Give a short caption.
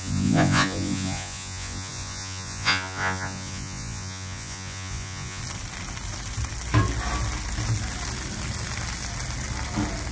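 Onion smash burgers sizzling on a Traeger Flatrock flat-top griddle: a steady frying hiss, broken by occasional sharp scrapes and clicks of a metal spatula on the steel cooktop.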